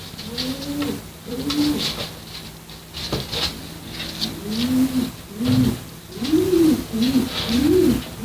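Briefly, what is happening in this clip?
Racing pigeons cooing.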